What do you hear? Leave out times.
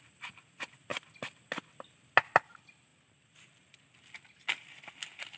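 Chopping.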